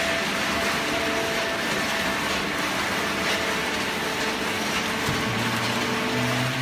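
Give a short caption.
Fully automatic horizontal hydraulic baler running.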